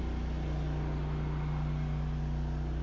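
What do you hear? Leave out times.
Pressure washer engine running steadily with an even drone, with the hiss of the spray gun applying softwash solution to the house.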